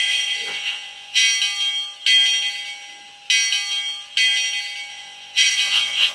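Steam locomotive bell sound from an On30 0-4-2 Porter model's DCC sound decoder, played through its small speaker. It rings in pairs of strikes about every two seconds, and each strike fades before the next. Clanking joins in near the end.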